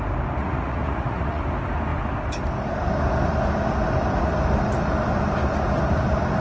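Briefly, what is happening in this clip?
Steady in-flight cabin noise of an Airbus A330-300.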